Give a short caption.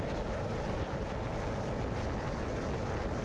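Westland Sea King helicopter's main rotor and twin turboshaft engines running steadily, heard loud from on board.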